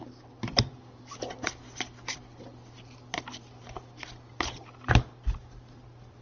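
2017 Panini Elite Draft football trading cards being handled and flipped through by hand: scattered light clicks, taps and slides of card stock, with a louder knock about five seconds in.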